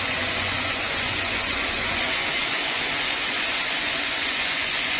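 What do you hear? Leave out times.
Vertical band sawmill running steadily, its blade sawing through a large teak log.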